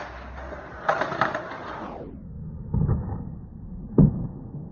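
Skateboard wheels rolling on asphalt with a few sharp clacks, the rolling cutting off about two seconds in as the board leaves the ground. Low thuds follow, then a single loud, sharp impact about four seconds in as the board and skater come down.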